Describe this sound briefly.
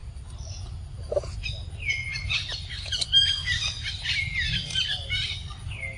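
Birds calling.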